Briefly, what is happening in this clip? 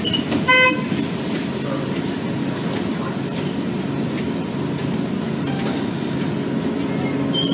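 Interior of an RTS transit bus under way: steady engine and road rumble.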